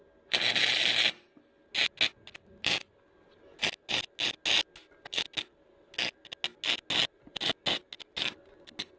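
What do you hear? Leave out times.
Harbor Freight Titanium 125 flux-core wire welder's arc crackling in short bursts as a broken 3/16-inch steel mower-deck bracket is welded.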